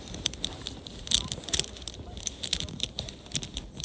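Plastic Tangle fidget toy being twisted by hand, its curved segments clicking and rattling irregularly at the joints.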